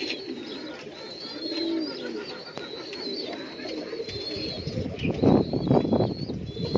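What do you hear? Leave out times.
Caged domestic pigeons cooing continually in a pigeon loft, with small birds chirping high above them.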